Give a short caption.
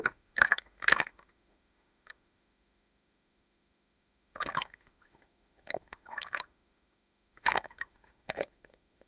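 Seawater splashing and sloshing against the camera in short, irregular bursts as a swimmer moves through small waves, with near silence between the splashes.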